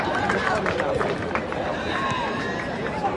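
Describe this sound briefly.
Football spectators' voices mixing into a steady crowd babble, with individual calls and shouts rising out of it and a few short knocks.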